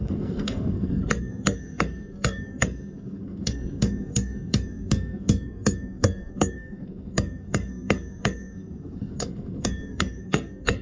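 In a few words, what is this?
anvil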